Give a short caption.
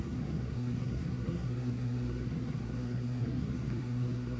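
Steady drone of a Cessna 402C's twin turbocharged six-cylinder piston engines and propellers, heard inside the cabin, with a strong low hum that holds at a constant pitch.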